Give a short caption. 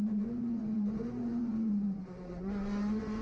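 Peugeot 208 R2 rally car's four-cylinder engine, heard from inside the cabin, driven hard at high revs on a stage.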